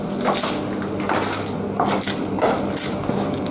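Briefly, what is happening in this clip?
Footsteps crunching and scuffing over loose rubble and debris on a concrete floor, in irregular scattered steps.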